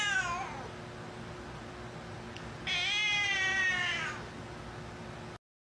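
Tuxedo cat meowing loudly twice, two long drawn-out meows about three seconds apart: the first slides down in pitch, the second rises and then falls.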